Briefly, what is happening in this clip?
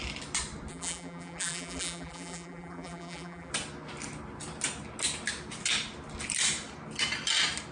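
Sticky tape being peeled off its roll and torn.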